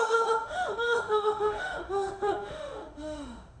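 Two people laughing, in breathy, gasping bursts that gradually die down.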